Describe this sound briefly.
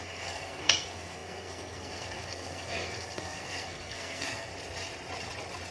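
Besan gatte (chickpea-flour dough rolls) dropped one by one into a steel pot of boiling water: a few soft plops and light knocks.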